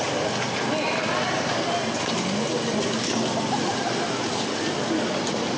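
Outdoor background of faint, indistinct voices with birds calling.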